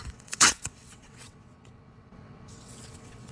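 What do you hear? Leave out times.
Paper scratch-off lottery tickets being handled and pulled apart.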